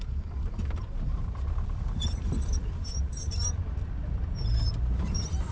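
Safari vehicle running, a steady low engine rumble, with short high chirps twice in the middle.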